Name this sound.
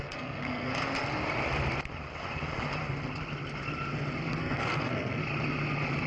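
race car engine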